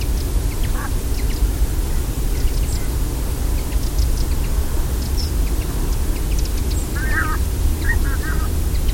pink-footed geese ... parabolic ... birds flying north-west ... whiffle turn right ... lose height rapidly ... immediately return to level flight ... continue overhead and heading north-west ... wing beats can be heard ... bird calls from ... wren ... pied wagtail ... crow ... dunnock ... chaffinch ... blackbird ... pheasant ... yellowhammer ...